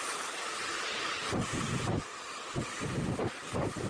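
A hand-held hair dryer switched on abruptly and blowing steadily, a loud full-range rush of air. There are a few uneven lower surges in the second half as the airflow is worked over wet hair with a round brush.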